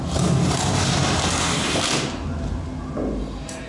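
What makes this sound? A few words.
knife on cardboard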